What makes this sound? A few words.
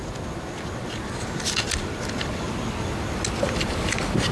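toy car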